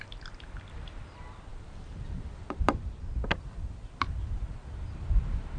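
A metal spoon stirring in a small wooden bowl, clicking sharply against the bowl three times, about two-thirds of a second apart, around the middle.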